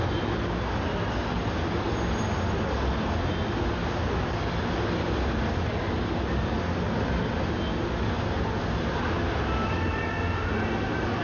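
Steady road-traffic rumble, a constant low drone with no distinct events.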